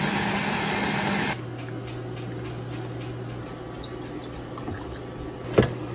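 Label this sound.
pouring liquid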